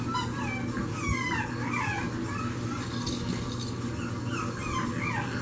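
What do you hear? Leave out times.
French Bulldog puppies whining and squealing with high, wavering cries while they play-bite, in two bouts, over a steady low hum.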